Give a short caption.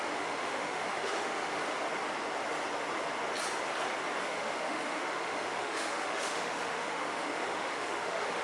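Steady running noise of a parked coach bus, an even hiss with a faint hum underneath, broken by a few short light clicks or taps.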